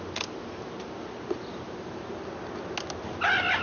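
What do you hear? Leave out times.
Beehive equipment being handled: a series of sharp clicks and knocks of hive parts.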